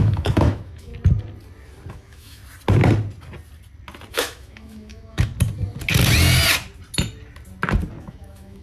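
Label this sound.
cordless drill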